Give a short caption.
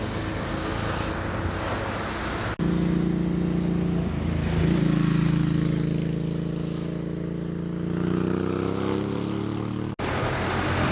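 Motorcycle engines passing through a tight bend one after another, their pitch falling and rising as the riders roll off and accelerate out of the corner.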